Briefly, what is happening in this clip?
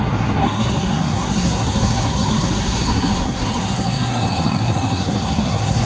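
Fishing boat's diesel engine running steadily, with a close, knocking rhythm.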